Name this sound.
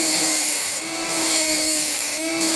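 wood lathe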